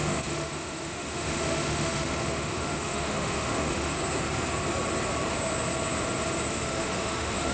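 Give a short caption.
Blown film extrusion line running: a steady machine din with a constant high-pitched whine.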